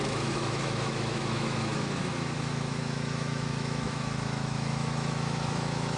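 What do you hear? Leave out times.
Exmark 36-inch commercial walk-behind mower's engine running steadily just after starting.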